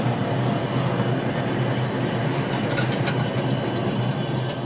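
Gas forge burner running: a steady, loud rush of burning gas with a strong low hum, and a few faint ticks about three seconds in.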